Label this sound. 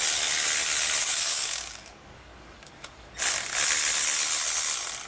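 cordless ratchet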